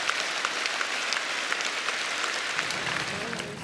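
A large audience applauding, many fine claps blending into a steady wash that thins toward the end.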